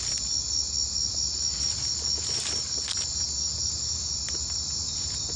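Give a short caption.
Steady, high-pitched chorus of night insects in the Amazon rainforest, a continuous shrill trill with no let-up, broken by a few short sharp ticks.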